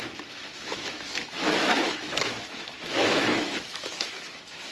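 Coiled corrugated plastic drain pipe, heavy with mud, being dragged and heaved into a metal trailer: two loud rough scraping, rustling bursts, about two and three seconds in.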